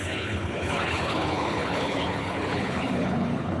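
A pack of NASCAR Whelen Euro Series V8 stock cars racing past on an oval, their engines making a steady drone.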